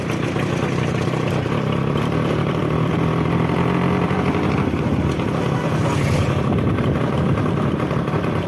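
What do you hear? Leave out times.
Suzuki Samurai motorcycle's two-stroke single-cylinder engine running steadily while the bike is ridden.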